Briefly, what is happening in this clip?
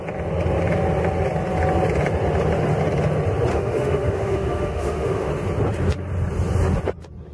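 Cabin sound of a VAZ-2120 minivan driving on a rutted dirt track: its engine is running and its mud tyres are rolling in a steady low drone.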